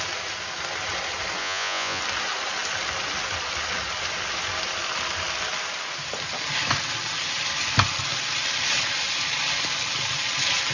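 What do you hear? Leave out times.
Stir-fry of vegetables, smoked turkey and brown rice sizzling in a non-stick frying pan, with a spatula stirring and a few sharp clicks as it knocks the pan.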